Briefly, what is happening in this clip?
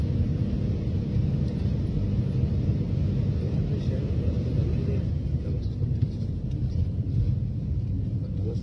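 Car engine and road noise heard from inside the cabin while driving.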